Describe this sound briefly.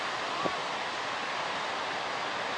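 Big-wave ocean surf breaking and washing in a steady, even rush of noise.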